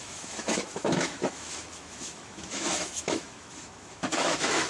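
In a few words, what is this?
scraping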